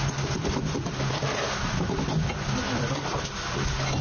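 A motor or engine running steadily in the background, with scattered light metallic clicks and knocks as the rear axle and brake backing plate are worked loose by hand.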